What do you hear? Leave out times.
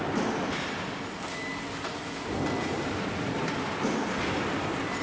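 Loud factory machinery din in a car-body welding shop: a steady mechanical noise with scattered short knocks throughout and a thin, steady high whine.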